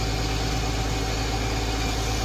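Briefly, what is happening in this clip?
Concrete boom pump truck's diesel engine running steadily, driving the hydraulics as the boom unfolds.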